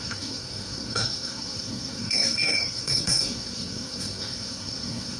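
Cutlery clinking against a ceramic plate as food is cut and picked up with a fork: a single light clink about a second in, then a quick run of four or five clinks around two and a half seconds in.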